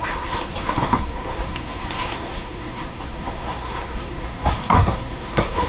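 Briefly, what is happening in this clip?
Workbench handling noises as laminating film is cut and worked onto a foam RC plane wing. Three clusters of sharp knocks and rustling, with lighter taps between, over a faint steady hum.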